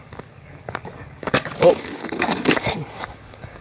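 Footsteps and shoe scuffs on a granite slab, with a few sharp knocks and clicks, the loudest about one and a half to two seconds in.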